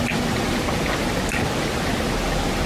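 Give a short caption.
Sparse, faint crackles and clicks of boiled shellfish shell being peeled apart by hand, with fingernails clicking on the shell.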